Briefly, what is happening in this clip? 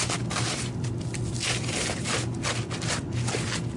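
Plastic cling wrap crinkling and rustling as it is pulled open and peeled off a ball of pasta dough, in a string of short irregular crackles.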